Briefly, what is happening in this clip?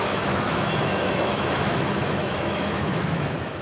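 A string of covered hopper freight cars rolling past on the rails: steady wheel rumble with clacks and some high wheel squeal.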